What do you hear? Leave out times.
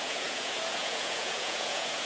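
Steady rush of a waterfall's falling water, heard close by.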